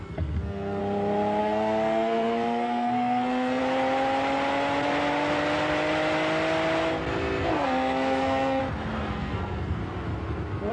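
Lamborghini Countach V12 engine pulling up through a gear, its pitch rising steadily for about six seconds. The pitch drops sharply at an upshift about seven and a half seconds in, holds briefly, then eases off. Near the end it begins to climb again.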